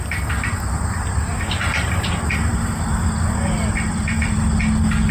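Crickets trilling steadily in one high, even tone over a low rumble, with scattered short clicks.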